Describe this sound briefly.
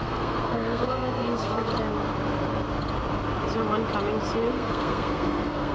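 Car engine and road noise heard from inside the cabin, a steady hum whose engine tones shift now and then as the car takes the bends.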